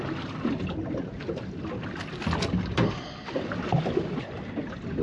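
Water slapping against a small boat's hull, with wind on the microphone and sharp knocks right at the start, about three seconds in and about four seconds in, as a mackerel is lifted aboard and handled.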